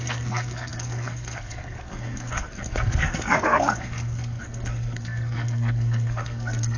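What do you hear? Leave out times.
Two dogs, a golden retriever puppy and a smaller dog, playing: scattered scuffling and paw sounds.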